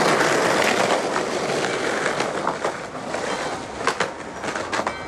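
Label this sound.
skateboard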